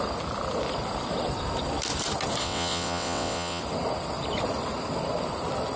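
Insects droning steadily at a high pitch over faint outdoor background noise, with one sharp click about one and a half seconds in and a few fainter ticks just after.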